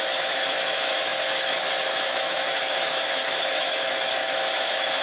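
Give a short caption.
Power drill spinning a shop-made lap charged with Clover lapping compound against a rifle upper receiver, running steadily: an even motor whine over a gritty hiss.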